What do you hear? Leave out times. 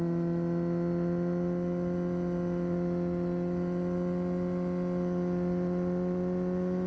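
Kawasaki Z900's inline-four engine through an Akrapovic carbon full-system exhaust, running steadily under riding load.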